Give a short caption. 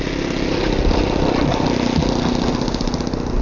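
The OS 52 four-stroke glow engine of a model airplane running at low speed as the plane comes in and lands, getting louder as it nears.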